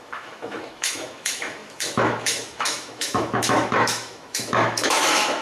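Foosball being played: the ball struck by the plastic men and the rods knocking, heard as a fast, irregular run of sharp clacks. It starts about a second in and is loudest just before the end.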